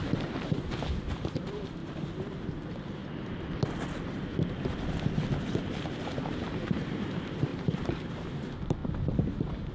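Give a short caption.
Footfalls of football players running and skipping over a grass pitch in a warm-up drill: irregular sharp steps, some much louder than others, with faint voices in the background.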